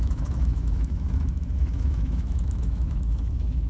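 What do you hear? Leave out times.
Steady low rumble of a bus driving, heard from inside the cabin.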